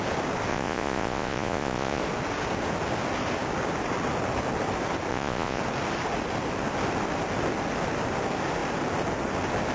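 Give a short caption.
Airflow and wind rushing over the onboard camera of a Multiplex TwinStar II RC plane in flight: a steady, loud hiss.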